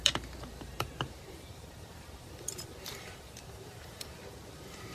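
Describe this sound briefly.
Scattered small metallic clicks and taps from a screwdriver working the float-bowl screws of a small outboard carburetor and the metal carburetor being handled.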